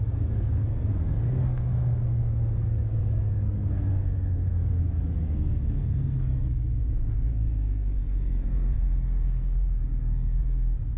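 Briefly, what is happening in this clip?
Motorcycle engine running while the bike slows down.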